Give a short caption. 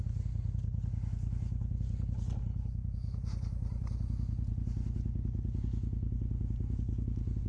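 Side-by-side UTV engine idling steadily and deeply, with a few light knocks and clatters over it.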